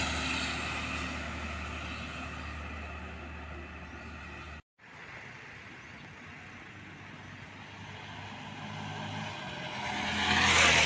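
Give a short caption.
Diesel trucks passing close by on a highway one after another, each one's engine and tyre noise swelling and fading away; four pass-bys in all, with two abrupt cuts between them.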